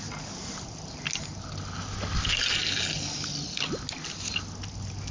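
Spinning reel being handled: a sharp click a little over a second in, a short rasping whir around the middle, and two quick clicks near four seconds.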